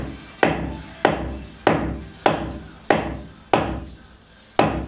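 A small sledgehammer pounds a wooden block held against a timber post, driving the tight-fitting post sideways into position. There are eight sharp blows, about one every 0.6 s, each with a short ringing tail, and a slightly longer pause before the last.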